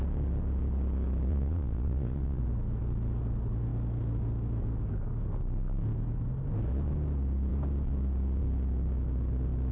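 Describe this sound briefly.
Toyota Celica ST185 rally car's four-cylinder engine heard from inside the stripped cabin, running at low revs while the car rolls slowly, its pitch stepping up and down a few times.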